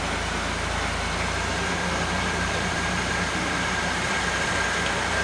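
Steady mechanical running noise in a dyno bay, with no revving. A thin steady whine comes in about one and a half seconds in.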